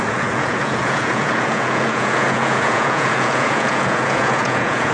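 Steady road noise heard from inside a moving car: tyre noise and a low engine hum as it drives along a town street.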